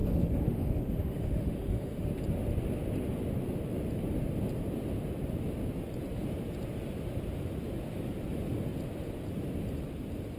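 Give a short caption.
Wind buffeting the microphone of a helmet-mounted camera, mixed with the tyre rumble of a mountain bike rolling along a paved lane.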